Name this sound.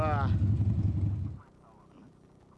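whistle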